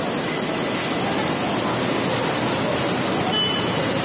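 Heavy rain mixed with hail pouring onto a wet road and parked vehicles: a steady, dense hiss.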